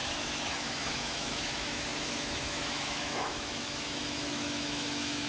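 Stanley electric pressure washer running with a steady motor hum while its zero-degree nozzle blasts a hissing jet of water against brick.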